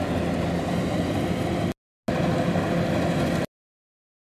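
Two-wheel walking tractors' single-cylinder diesel engines running steadily as they pull loaded rice trailers. The sound cuts out completely for a moment about two seconds in, and again from shortly before the end.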